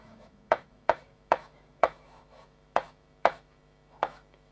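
Marker pen writing on a whiteboard: a string of faint, short taps and scrapes, about two a second, one for each stroke of the letters.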